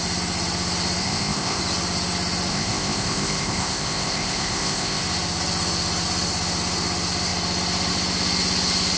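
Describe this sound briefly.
Sawmill band saw running steadily as it rips a crooked mahogany log lengthwise: a constant machine hum under a high hiss of the blade cutting through the wood.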